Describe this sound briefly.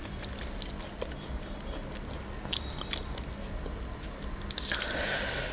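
A person chewing mouthfuls of rice and curry eaten by hand, with small crunches and wet mouth clicks, and the soft squish of fingers mixing rice and curry.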